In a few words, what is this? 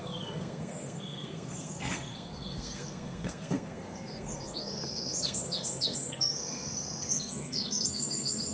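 birds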